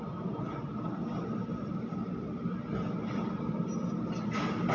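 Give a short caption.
Heavy port cargo-handling machinery, container cranes and handling equipment, running.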